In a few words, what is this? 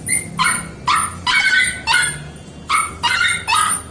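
puppy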